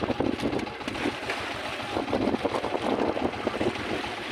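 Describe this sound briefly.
Small outrigger boat's engine running, a steady rough drone.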